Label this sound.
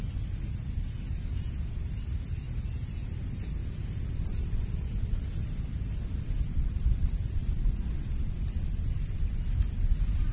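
insects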